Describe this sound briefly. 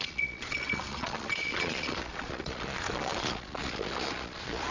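Camping gear being handled and pulled out of a canvas backpack: rustling of fabric with many small clicks, knocks and clinks of items inside.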